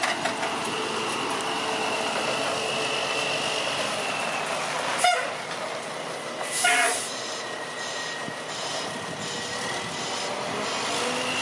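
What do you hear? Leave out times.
1995 Mack CH613 tandem-axle day cab's diesel engine running, its pitch rising and falling as the tractor moves.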